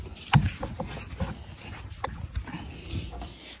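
Hard tri-fold tonneau cover being pressed down onto the truck bed rail: one sharp snap about half a second in as a panel latches, then a few lighter clicks and knocks.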